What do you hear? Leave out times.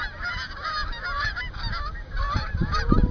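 A large flock of geese honking, many calls overlapping continuously as the birds circle low over the decoys. A low rumble runs underneath.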